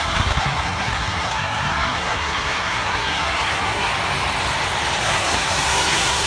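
Wind buffeting the microphone in an irregular low flutter, over a steady distant rumble and hiss.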